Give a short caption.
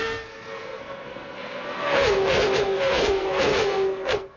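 IROC Pontiac Firebird race cars' V8 engines at full throttle. A steady engine note from an in-car camera comes first. After a short lull, a pack of cars runs past a trackside microphone, several engine notes in a row each falling in pitch as it goes by.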